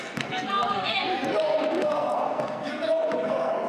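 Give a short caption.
Basketball bouncing repeatedly on a gym court during a youth game, with players and spectators shouting throughout, echoing in a large hall.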